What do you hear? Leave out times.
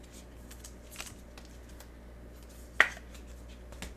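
A trading card pack wrapper being torn open and crinkled, with scattered taps and clicks of cards being handled.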